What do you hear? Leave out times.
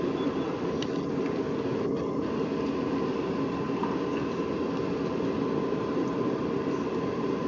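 Steady drone of ship machinery: a constant hum over an even rushing noise, unchanging throughout.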